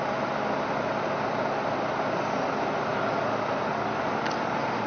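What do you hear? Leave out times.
Engine of a work truck running steadily.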